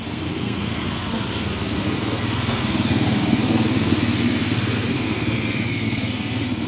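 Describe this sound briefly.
Motor vehicle passing.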